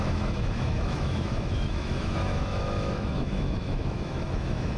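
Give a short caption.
Yamaha R15M's single-cylinder engine pulling hard as the bike accelerates, its pitch climbing several times and dropping back at each gear change, with wind rush over the bike.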